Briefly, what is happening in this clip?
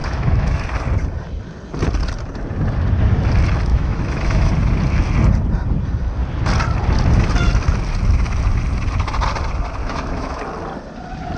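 YT Tues downhill mountain bike running down a trail: a steady low rumble of wind on the action camera's microphone and tyres on dirt, with bike rattle and a few sharp knocks from hits on the trail.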